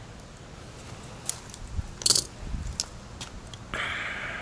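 Pliers clicking and snapping against a plastic wiring-harness connector as a heavily corroded terminal is broken out, in a run of sharp clicks with the loudest a quick cluster in the middle. A brief scraping sound follows near the end.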